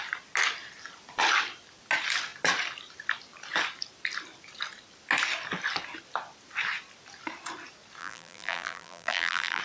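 A hand working raw chicken pieces in a yogurt-and-spice marinade in a plastic bowl: irregular wet squelches and squishes, several a second.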